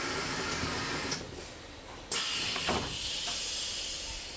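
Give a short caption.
Compressed-air hissing from a JR East Series E721-500 train standing at a station as its doors are closed before departure.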